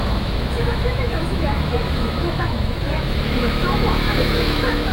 Guangming Rd., Magong City - In the restaurant
In the restaurant
Penghu County, Taiwan, October 2014